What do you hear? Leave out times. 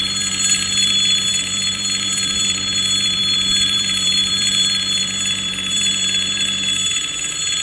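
Level-crossing warning bell ringing steadily, a continuous electric ringing.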